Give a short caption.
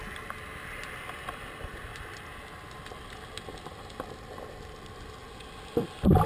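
Water-muffled audio from an underwater camera housing moving through the sea.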